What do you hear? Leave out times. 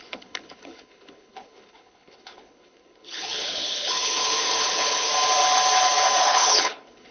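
Cordless drill driving screws through a sheet-metal panel into a wooden frame, in about eight separate runs with short pauses between.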